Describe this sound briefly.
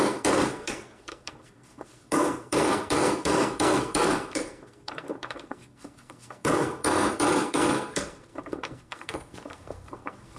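Rapid hammer blows on the steel shafts of a Toyota Corolla manual gearbox's gear pack, tapping the pack down into place.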